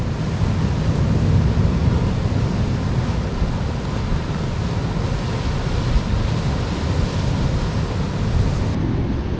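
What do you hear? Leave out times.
Sea swell breaking and washing over granite rocks, with wind buffeting the microphone: a steady low rumble that swells and eases in slow surges.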